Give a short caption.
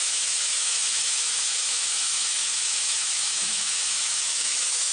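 Shallots, garlic and red chili sizzling in oil in a nonstick wok while a wooden spatula stirs them, with soft scrapes and taps of the spatula.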